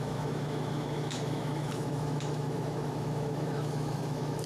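Steady low mechanical hum with a few faint, sharp ticks scattered through it.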